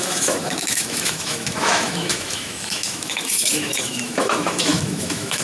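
Scattered light clicks and taps from hand work on green atom bomb firecrackers: a pointed tool worked into the cracker casings and blue fuse sticks being handled.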